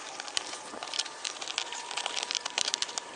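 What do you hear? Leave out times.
Irregular small clicks and crackles of hands working an old plastic RV side marker light, lens and bulb socket, out of its housing in the trailer's aluminium siding.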